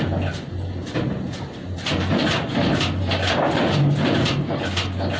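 Hot glue gun being handled and loaded with a glue stick: irregular plastic knocks and rattles against a wooden table.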